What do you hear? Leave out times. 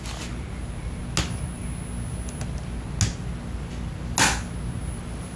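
CHNT miniature circuit breaker being switched by hand: several sharp clicks.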